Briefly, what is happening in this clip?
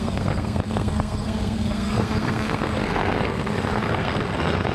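DJI Phantom quadcopter's electric motors and propellers buzzing, heard close up from the GoPro mounted on the drone.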